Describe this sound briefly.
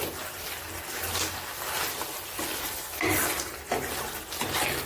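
A spatula stirring chicken pieces in a thick masala in a frying pan: soft scrapes and clacks against the pan.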